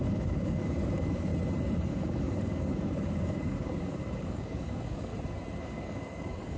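UH-60 Black Hawk helicopter's main rotor and turbine engines running, heard from inside the cabin at the open door: a dense low rumble with rapid rotor flutter and a faint steady high whine, easing slightly in level.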